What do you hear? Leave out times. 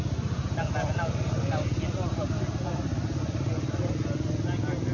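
A motor running steadily nearby, a low drone with a fast throb.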